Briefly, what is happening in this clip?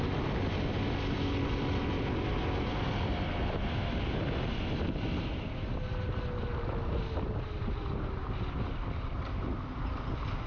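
Wind rushing over the microphone of a moving motorcycle, with the engine running underneath at cruising speed.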